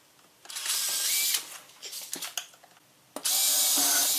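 Cordless Makita drill/driver running in two short bursts, about a second each, drilling 1/16-inch pilot holes into a golf cart speaker pod, with a motor whine that rises a little; a few light clicks come between the bursts.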